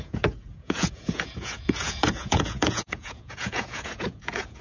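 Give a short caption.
Quick back-and-forth rubbing and scrubbing of a damp cloth on a minivan's plastic door-sill trim, a scratchy sound that stops briefly a few times.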